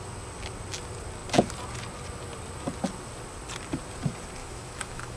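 Honeybees buzzing at an open hive, with brief louder buzzes from single bees passing close. A few light wooden knocks and clicks as a hive frame is worked loose and lifted out, the sharpest about one and a half seconds in.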